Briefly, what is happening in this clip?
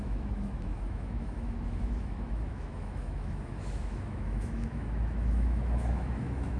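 Steady low rumble of city traffic from the streets below, with a few faint clicks over it.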